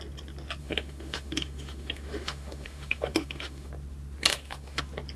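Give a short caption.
A person biting and chewing a cream-topped croffle close to the microphone: crisp crunches and mouth clicks come irregularly throughout, over a steady low hum.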